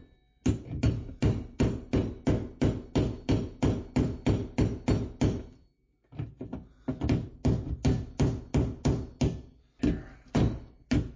Sound effects > Objects / House appliances
TOOLHand-Samsung Galaxy Smartphone Hammer, Hammering A Nail, Pounding Nicholas Judy TDC
A hammer pounding and hammering a nail.
pound, nail, foley, Phone-recording, hammer